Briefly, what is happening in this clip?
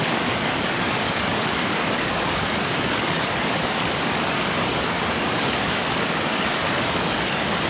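Mountain stream rushing over rocks, a steady loud rush of water.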